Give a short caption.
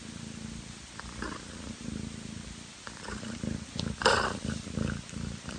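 Ragdoll cat purring steadily in a continuous low, pulsing rumble.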